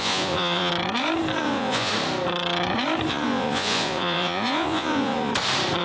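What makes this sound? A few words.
car engine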